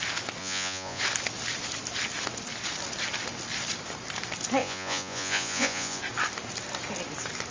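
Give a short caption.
Walking sounds of a person and two Jack Russell terriers on a concrete sidewalk: a constant patter of small clicks and steps over a low steady hum.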